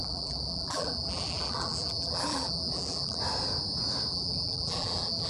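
Steady high-pitched chirring of night insects, with a short sharp noise about half a second in.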